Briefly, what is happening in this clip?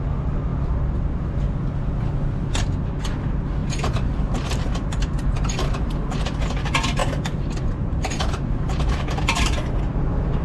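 Retro ramen vending machine running as it prepares a bowl: a steady low hum.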